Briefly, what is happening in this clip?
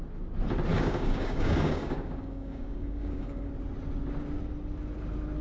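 A bus's engine and drivetrain running, heard from inside the passenger cabin.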